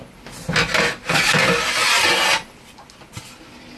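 Hands working at the removable non-stick baking plate of a Krups FDD95D waffle maker: about two seconds of clattering and scraping with a few sharp clicks, starting about half a second in.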